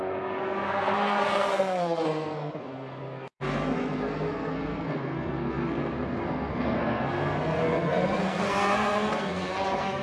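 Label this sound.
race car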